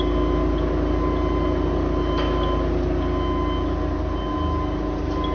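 Colchester Magnum 1250 engine lathe running with its spindle turning at a slow 20 RPM: the 30 hp main drive motor and headstock gearing give a steady hum with several steady whining tones. About four and a half seconds in, the low hum grows louder.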